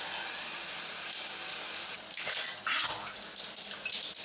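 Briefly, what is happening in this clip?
Shower head spraying water.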